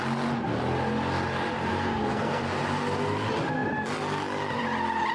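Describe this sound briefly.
A car engine held at high revs while the tyres squeal through a drift.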